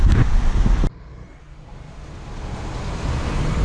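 Wind buffeting the microphone of a handheld camera, with two sharp clicks, cutting off suddenly about a second in to a faint hiss that slowly grows louder.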